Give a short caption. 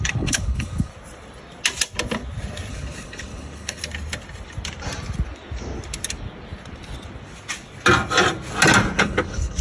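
Hand tools and engine parts being handled in a car engine bay: scattered clicks, clatter and knocks.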